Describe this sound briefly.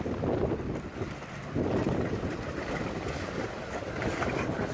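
Sherp all-terrain vehicle's diesel engine running steadily under load while driving off-road, with wind noise on the microphone.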